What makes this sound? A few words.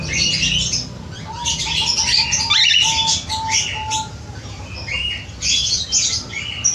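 cockatiel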